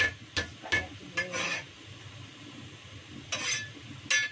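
Metal spatula knocking and scraping against a pan while stirring the pork: sharp metallic clinks about three a second for the first second, then two scraping strokes and one last clink near the end.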